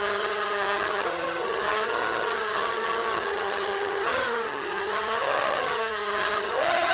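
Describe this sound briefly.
Electric motors and propellers of a ZMR 250 racing quadcopter heard from its on-board camera.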